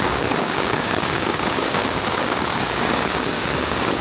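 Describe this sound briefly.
Heavy rain falling steadily, a dense, even hiss of countless drops.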